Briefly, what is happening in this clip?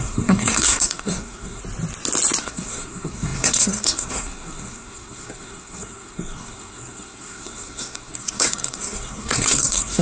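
Hands pressing into and kneading slime whose dried blue top crust has cracked, giving irregular crackles and sticky pops.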